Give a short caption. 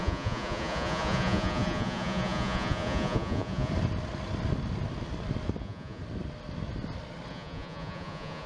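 Volvo F88 tractor unit's diesel engine driving past.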